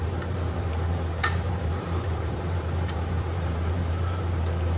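Room air conditioner running with a steady low hum, having just kicked on. Two small sharp clicks cut through it, one about one and a half seconds in and another about three seconds in.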